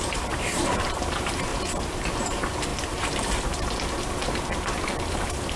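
A wooden spoon stirring a pot of spicy braised chicken stew, giving faint soft clicks and wet splashes over a low hum.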